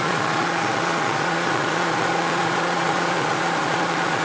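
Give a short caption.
Mercedes-Benz OM603 straight-six turbodiesel with a Holset turbocharger running steadily under way, over an even rush of water and wind.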